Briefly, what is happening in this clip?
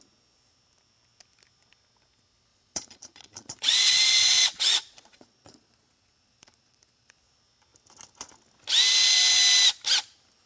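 Cordless drill/driver driving four mounting screws into a plastic beacon base.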